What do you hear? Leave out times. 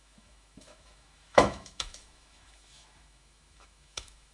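Plastic cling film crinkling and rustling as it is pulled and pressed by hand around a ball of oat fufu.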